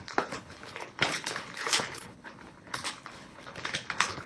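Plastic toy packaging and twist ties being worked loose by hand: irregular crinkling rustles and sharp plastic clicks, the loudest at the very start.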